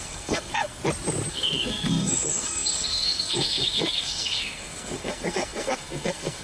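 Wild boars with their piglets grunting, many short grunts one after another, with higher squeaky calls around the middle.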